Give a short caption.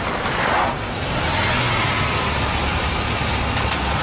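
Car horn honking: two quick toots.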